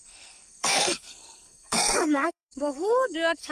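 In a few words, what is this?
goat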